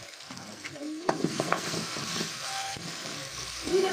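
Maggi noodles and chopped vegetables sizzling in hot ghee in a small wok (kadhai) while a metal spoon stirs them, with a few sharp clacks of the spoon on the pan. The sizzle is quieter at first and swells sharply about a second in.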